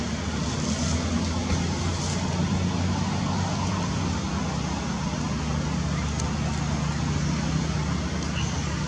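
Steady low motor hum with a constant rumble and background noise underneath, unchanging throughout.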